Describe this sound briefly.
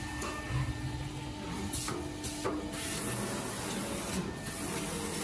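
CNC panel drilling machine running, with a steady motor whine and scattered clicks.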